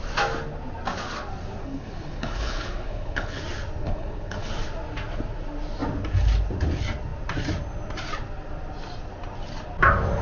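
Hand scraper scraping dough from the steel bowl and arm of a bakery dough mixer: irregular rasping strokes, about one or two a second. A low rumble joins about nine and a half seconds in, with a few sharper scrapes near the end.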